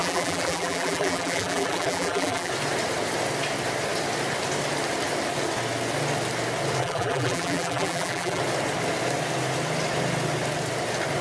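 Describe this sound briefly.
Steady rain falling: an even hiss of many drops.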